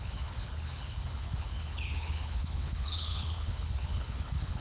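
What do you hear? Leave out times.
Several woodland birds calling and singing, a run of short repeated chirps and falling whistled sweeps, over a steady low rumble.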